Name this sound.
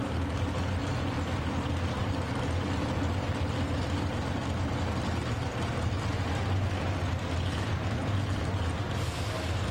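engine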